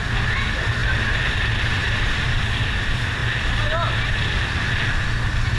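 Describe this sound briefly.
Wind buffeting the microphone and the low rumble of a motorbike riding along a street, steady throughout.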